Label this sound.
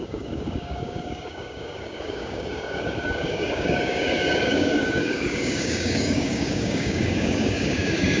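train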